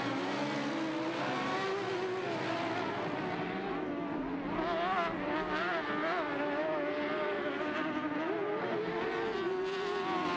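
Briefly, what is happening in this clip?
Several UTV racing engines revving together as a pack of side-by-sides races over dirt jumps, their pitches rising and falling and overlapping without a break.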